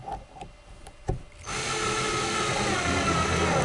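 Cordless drill driving a long wood screw through a wooden post into a chair arm: a few light handling clicks, then the drill motor starts about halfway through and runs steadily with a wavering whine.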